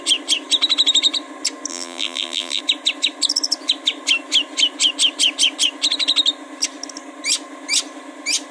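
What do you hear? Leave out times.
Long-tailed shrike (cendet) singing.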